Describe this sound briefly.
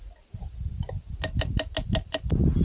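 Two quick runs of sharp metallic clinks from camp cookware, a spoon against a metal cup or pot, with knocking and rustling as the gear is handled. Birds chirp at intervals in the background.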